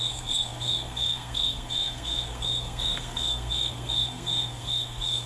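A cricket chirping steadily, about three or four chirps a second, over a low steady hum.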